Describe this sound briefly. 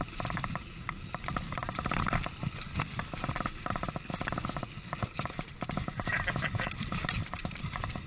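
Mountain bike rattling and clattering as it rides fast down a rough dirt trail, a dense run of short knocks from the bike jolting over bumps, heard through a GoPro HD Hero2 action camera.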